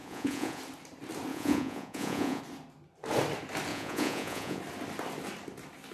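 Plastic grocery packets crinkling and rustling as they are handled, opened and emptied into a plastic storage container, with light taps and knocks. The sound drops off briefly about three seconds in.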